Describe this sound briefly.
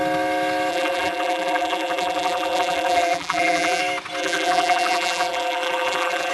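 Miniature steam locomotive's whistle blowing a chord of several notes at once, in long blasts with a few brief breaks.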